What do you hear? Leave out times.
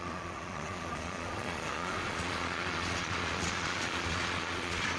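Freight cars of a departing manifest train rolling past close by, their steel wheels running over the rails.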